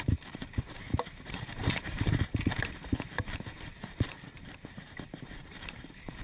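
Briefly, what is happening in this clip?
Mountain bike ridden along a dirt singletrack: tyres rumbling over the trail, with frequent irregular clattering knocks and rattles from the bike as it crosses bumps and roots.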